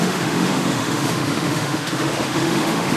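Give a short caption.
Floodwater sloshing and rushing around a vehicle wading through a flooded street, with rain falling on the water: a steady wash of water noise.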